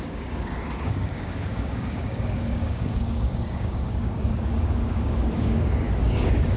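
Highway road traffic passing close by: vehicle engines and tyres rumbling, growing louder toward the end as vehicles approach.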